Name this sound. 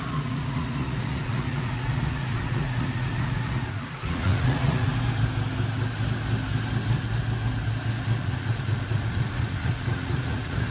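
car engine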